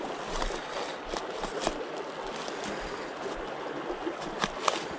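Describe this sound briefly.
River water running steadily, with a trickling, gurgling sound, and a few sharp knocks over it.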